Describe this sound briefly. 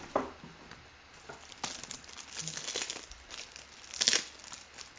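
Foil trading card pack wrapper being crinkled and torn open.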